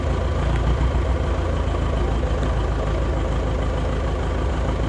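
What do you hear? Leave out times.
Forklift engine running steadily at low speed.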